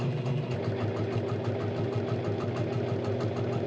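APQS George sit-down longarm quilting machine stitching at a steady speed during free-motion quilting: a steady motor hum under a fast, even ticking of the needle.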